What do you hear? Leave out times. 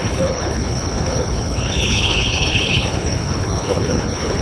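Insects calling: a steady high drone.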